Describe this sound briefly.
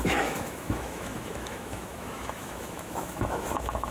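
A climber's hands and shoes scraping and tapping on the rock as he climbs back down.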